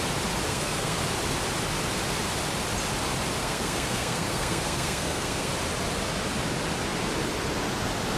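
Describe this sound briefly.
Fast whitewater mountain stream cascading over rocks, a loud steady rush of water.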